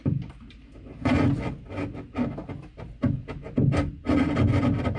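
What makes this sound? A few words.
drywall saw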